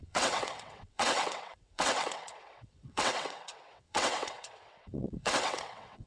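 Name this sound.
pistol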